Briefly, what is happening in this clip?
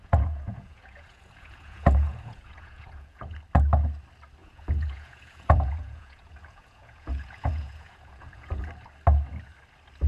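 Choppy lake water slapping against the hull of a small boat as it crosses in strong wind.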